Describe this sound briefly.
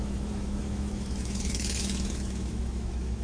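Engine and road noise of a car heard from inside the cabin while driving, a steady low hum with engine tones.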